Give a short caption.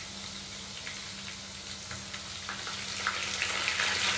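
Garlic, green chillies and fresh curry leaves frying in hot oil in a kadai.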